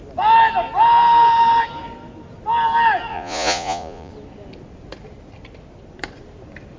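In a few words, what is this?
drill commands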